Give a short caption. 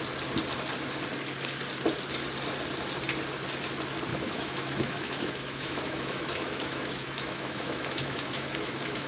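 Kitchen tap running steadily into the sink while cherry tomatoes are rinsed, with a few small knocks.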